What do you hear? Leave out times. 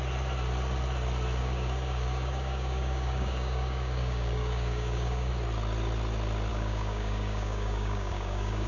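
Diesel engine of a heavy earthmoving machine running steadily.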